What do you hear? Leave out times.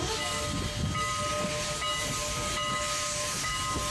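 Canadian National 89, a 2-6-0 steam locomotive, hissing steam and working as it pulls out.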